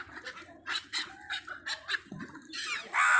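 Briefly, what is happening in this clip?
A flock of gulls calling over the water: a quick run of short, harsh calls.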